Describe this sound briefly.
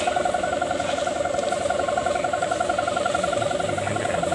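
Sendaren hummer on a flying kite droning in the wind: a steady tone with a fast, even warble and a fainter higher tone above it.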